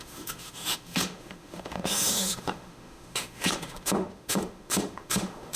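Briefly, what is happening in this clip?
Chinese cleaver chopping on a plastic cutting board, quick runs of knocks cutting celery stalks and, later, slower single cuts through sausage.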